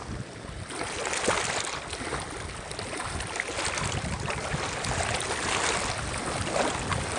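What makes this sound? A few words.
lake waves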